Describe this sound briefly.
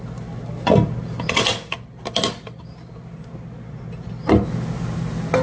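Food storage containers being handled and closed: a series of separate clicks and knocks from a metal tin and a glass container's snap-lock lid, over a steady low hum.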